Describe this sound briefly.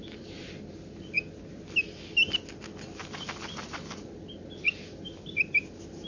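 Baby chicken peeping: many short, high chirps.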